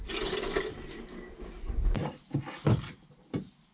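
Handling noises from a pipe being moved about: a rustle about half a second in, then several knocks, the loudest nearly three seconds in.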